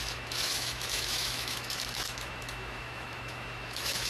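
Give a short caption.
Clear plastic bag crinkling and rustling as it is handled, in irregular crackles.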